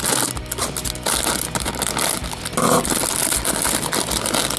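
Thin plastic toy packet crinkling and crackling in irregular bursts as hands work it and pull it open.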